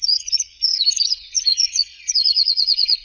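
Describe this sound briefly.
Birdsong.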